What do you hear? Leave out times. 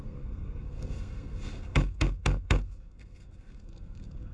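Four quick knocks on the plastic housing of a 2006 Honda Odyssey's front HVAC blower motor, tapped to see whether a sticking motor will start. The blower stays silent through the tapping, over the low steady rumble of the idling engine.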